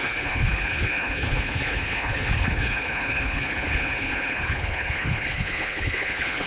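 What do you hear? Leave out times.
Corded electric rotary polisher running with a steady whine while buffing a hazy plastic headlight lens after wet-and-dry sanding.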